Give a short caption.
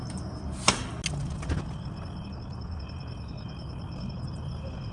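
Old engine oil draining in a thin stream from the open drain-plug hole into a plastic drain pan, a faint steady pour, with a few light clicks.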